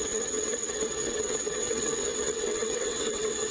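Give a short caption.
Lightning LS-218 electric motorcycle at speed: its motor's high whine climbs slowly in pitch as the bike keeps accelerating, over a steady lower hum and a loud, even rush of wind.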